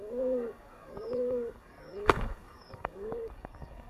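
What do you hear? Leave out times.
Male domestic pigeon's courtship cooing.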